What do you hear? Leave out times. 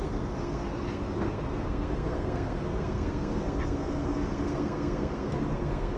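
Odakyu Line electric train running through the station.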